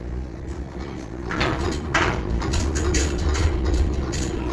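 Knocks and scrapes on a steel scaffold as a worker climbs down it: two louder scrapes about one and a half seconds in, then a quick run of light metallic clicks, over a steady low hum.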